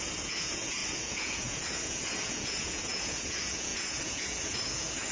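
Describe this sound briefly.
An aluminium alloy wire loop making machine running.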